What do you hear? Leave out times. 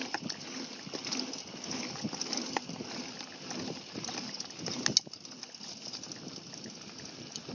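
Mountain bike ridden over a dirt trail: steady rolling noise from the tyres with rattling and clicking from the bike, and sharp knocks from bumps.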